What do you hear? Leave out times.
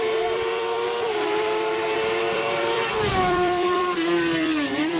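Hill-climb racing cars' engines at high revs, the pitch climbing through each gear and dropping back at the shifts.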